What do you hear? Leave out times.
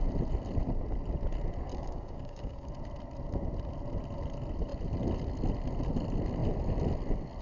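A bicycle riding along an asphalt road, heard through a frame-mounted camera: a steady rumble of tyre, road and wind noise.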